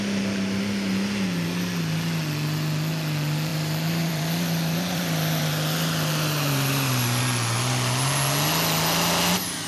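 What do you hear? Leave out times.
Hot Farm pulling tractor's turbocharged diesel engine running flat out under load.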